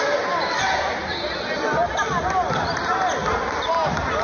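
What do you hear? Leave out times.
Indoor gym game noise: voices and shouts from the crowd and bench, with a basketball bouncing on the hardwood court in sharp, scattered knocks.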